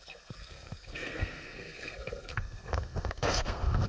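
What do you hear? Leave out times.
Water sloshing and gurgling around an underwater camera as the swimmer moves.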